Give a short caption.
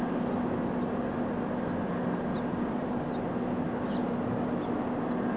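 Diesel locomotive engine running steadily out of sight, a constant hum with one strong steady tone, with a few faint short high chirps over it.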